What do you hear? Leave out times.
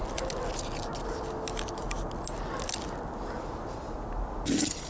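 A knife carving a whole roasted lamb on a wooden board: the crisp crust crackling, meat and joints tearing apart, and the blade scraping and knocking on the board.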